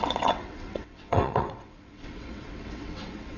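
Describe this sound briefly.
A metal ladle knocking against cookware at a gas stove, giving a few short clinks.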